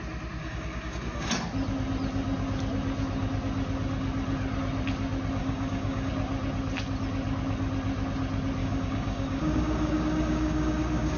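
Truck-mounted borewell drilling rig's engine running steadily with a rapid low pulsing. A sharp clank comes near one and a half seconds in, a steady hum starts just after it, and the hum steps up in pitch and gets louder near the end.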